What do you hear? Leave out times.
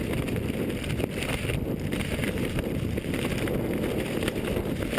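Wind buffeting a rider-worn camera's microphone during a fast mountain-bike descent on a dirt trail, mixed with tyre rumble and short rattles from the bike over bumps.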